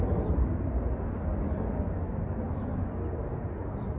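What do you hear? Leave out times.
Jet airliner's engines rumbling as it climbs away after takeoff, the roar slowly fading.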